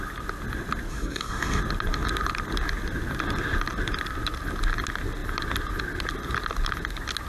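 Bicycle rolling over wet pavement in the rain: a steady hiss of tyres on the wet surface with irregular clicks and rattles throughout.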